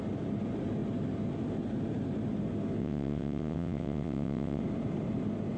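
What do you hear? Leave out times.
Light aircraft's engine and propeller running steadily in cruise, heard from inside the cabin as a constant low drone with a faint steady whine above it.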